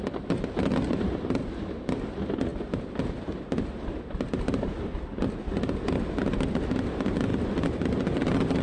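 Aerial fireworks bursting in quick succession, a continuous loud din with many sharp crackles on top.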